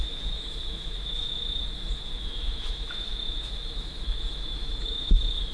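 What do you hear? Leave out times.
Steady high-pitched chorus of crickets trilling without a break, over a low rumble.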